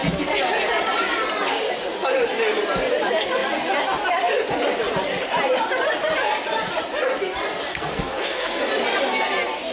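Crowd chatter: many people talking at once in a large hall, a steady babble of overlapping voices.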